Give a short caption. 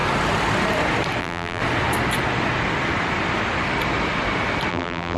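Steady city street traffic noise with a low engine hum underneath.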